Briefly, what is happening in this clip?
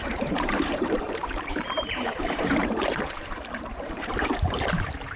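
Wooden paddle dipping and pulling through river water in repeated strokes, with water swishing along the wooden canoe's hull.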